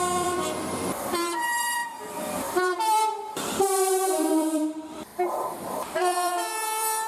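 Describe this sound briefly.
Passenger train horns sounding again and again.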